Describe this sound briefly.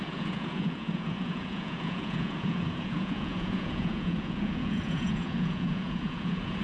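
Riding behind a miniature coal-fired steam locomotive: a steady, loud rumble and rattle of the riding car's small wheels running on the raised track.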